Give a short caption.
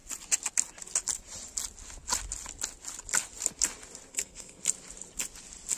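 Hands mixing and kneading flour dough in a large steel bowl: many irregular soft clicks and taps as the fingers press the dough against the metal.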